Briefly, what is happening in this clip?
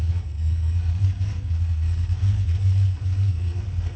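Holden VL Commodore drag car's engine heard from inside the cabin.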